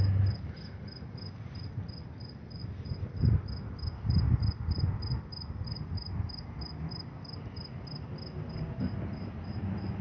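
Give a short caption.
An insect chirping in a fast, even, high-pitched pulse that never stops.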